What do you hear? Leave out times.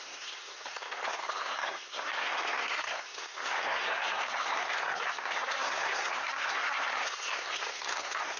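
Outdoor ambience, mostly a faint high hiss with scattered small clicks.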